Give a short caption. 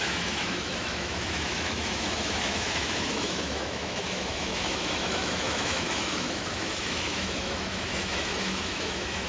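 Freight train's covered hopper and tank cars rolling past close by: steel wheels clicking over the rail joints in a steady, loud rumble.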